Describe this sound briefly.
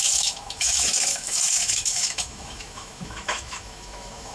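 A sheet of baking paper rustling and tearing as it is pulled out and spread on a baking tray.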